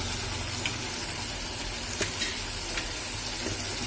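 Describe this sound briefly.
Chilli paneer gravy frying and sizzling in a steel pan, with a metal spoon giving a few light clicks against the pan as paneer cubes are stirred in.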